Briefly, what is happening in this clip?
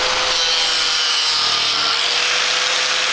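Angle grinder running at a steady speed with a constant whine, cutting vinyl siding trim strips.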